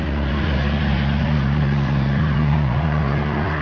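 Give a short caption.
Diesel engine of a loaded log truck running steadily as it drives along a road, with a low engine hum and tyre noise.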